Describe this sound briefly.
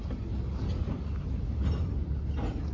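Empty Norfolk & Western open-top freight cars rolling past on the rails: a steady low rumble with a few sharp wheel clacks over the rail joints.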